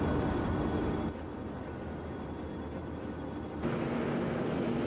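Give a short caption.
Asphalt paver at work: its diesel engine and auger and conveyor machinery running in a steady, noisy mechanical rumble.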